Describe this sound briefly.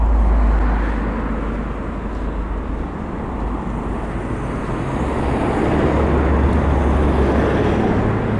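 Road traffic.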